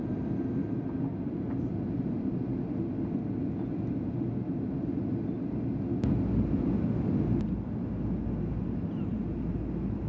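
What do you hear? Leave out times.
Steady cabin noise of a Boeing 737-700 in flight, heard from a window seat over the wing: the constant rush of the CFM56 jet engines and airflow.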